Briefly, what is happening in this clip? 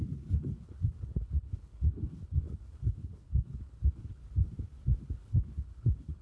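Human heartbeat picked up close against the chest.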